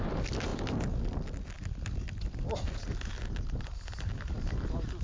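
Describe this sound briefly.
Wind rumbling on an action camera's microphone, with knocks and scrapes from the camera being handled.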